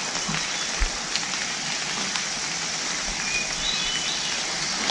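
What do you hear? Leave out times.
Steady rain falling.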